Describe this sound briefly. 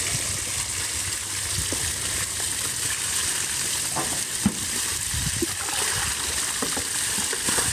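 Water splashing and dripping as wet, freshly dyed wool skeins are lifted and wrung out over a wheelbarrow of dye bath, over a steady hiss.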